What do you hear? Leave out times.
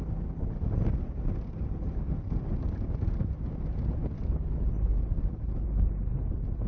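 1962 Corvette's 300 hp 327 cubic-inch small-block V8 running as the car drives at highway speed, heard from the open convertible cockpit along with steady wind and road noise.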